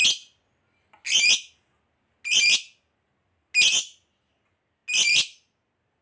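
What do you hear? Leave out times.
Masked lovebird's long 'ngekek' trill.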